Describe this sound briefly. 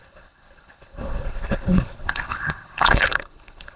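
Water sounds picked up by a camera underwater in a swimming pool: gurgling and sloshing with sharp clicks and knocks in irregular bunches, separated by quiet gaps.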